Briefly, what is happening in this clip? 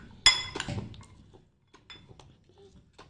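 Metal spoon stirring a salad of sprouted green gram and chopped fruit in a glass bowl, clinking irregularly against the glass.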